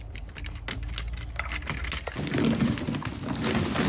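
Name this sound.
rustling bag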